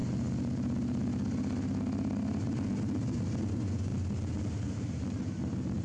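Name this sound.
engine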